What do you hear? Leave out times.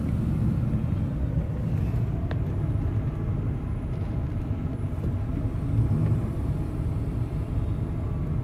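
Steady low rumble of road and engine noise heard from inside a moving car.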